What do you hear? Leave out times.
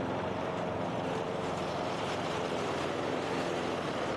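Small gasoline engine of a walk-behind rotary lawn mower running while cutting tall, overgrown grass, with a steady hum.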